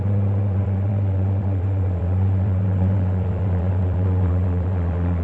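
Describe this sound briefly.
Cabin drone of a Dash 8-Q400 turboprop climbing after takeoff: the engines and six-bladed propellers give a steady low hum with a fainter higher tone above it.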